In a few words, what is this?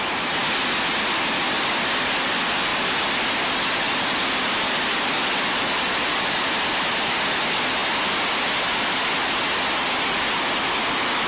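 jet engine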